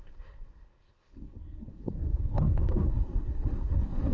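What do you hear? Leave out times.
Wind buffeting the microphone of a camera on a swinging jump rope.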